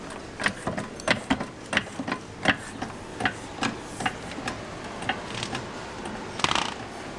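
Low-profile trolley jack being worked under the car's sill, giving a string of irregular metallic clicks and knocks, with a louder rattle about six and a half seconds in.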